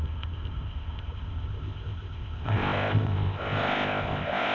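Subaru EJ22 flat-four engine in a VW T25 van, newly fitted, running steadily and then, about halfway through, revved up and down repeatedly and much louder.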